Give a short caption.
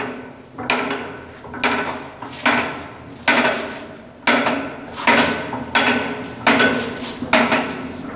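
Old hand-cranked ammunition hoist mechanism being worked.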